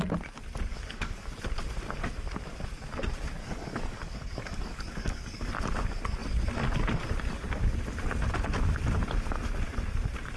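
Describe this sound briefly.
Mountain bike ridden fast down a loose, rocky trail: wind rumbling on the camera microphone.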